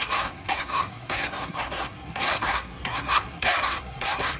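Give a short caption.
Steel hand-saw blade having its teeth sharpened with a small hand file.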